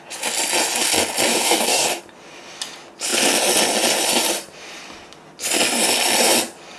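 A person slurping instant ramen noodles three times, each slurp about one to two seconds long.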